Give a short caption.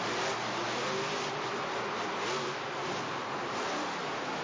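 Monster truck engines, supercharged V8s, revving up and down again and again as two trucks race, over a steady wash of noise.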